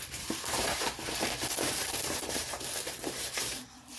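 Crinkling and rustling of plastic packaging and a rolled diamond-painting canvas being handled, in irregular bursts.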